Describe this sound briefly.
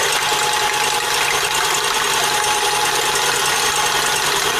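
KitchenAid Classic Plus stand mixer running steadily, its wire whisk whipping egg whites in the stainless steel bowl.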